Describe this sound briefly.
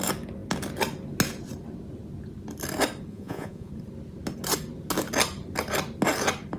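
Metal butter knife scraping through thick cream, in a string of short scratchy strokes.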